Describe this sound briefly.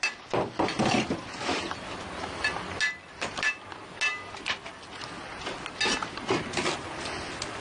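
Steel bricklaying trowel scraping mortar and tapping bricks into place: a string of irregular sharp clinks and taps with scraping between them.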